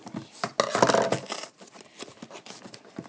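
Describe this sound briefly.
Cardboard shipping package being torn open by hand, tape and packing material ripping and crinkling in irregular bursts.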